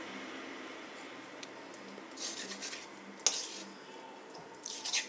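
Metal spoon scraping and clinking against a steel kadhai as ghee is spooned in: a few soft scrapes and one sharper clink about three and a half seconds in, over a faint steady hiss.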